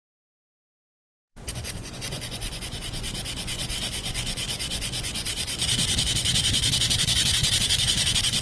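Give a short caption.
A sound dies away.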